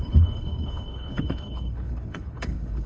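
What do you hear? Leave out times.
Low steady hum of a VW Golf 7's engine idling, heard inside the cabin.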